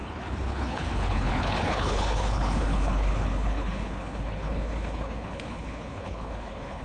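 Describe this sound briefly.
Two road vehicles driving past close by, tyre and engine noise swelling and fading.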